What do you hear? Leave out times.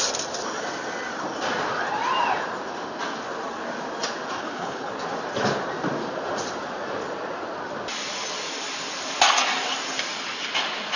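Engine assembly line machinery: a steady mechanical din with scattered clicks and clanks, and short hisses of air.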